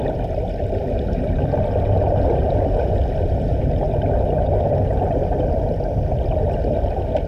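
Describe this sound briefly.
Muffled underwater rush and gurgle of air bubbles streaming from divers' breathing gear and air-fed dive helmets.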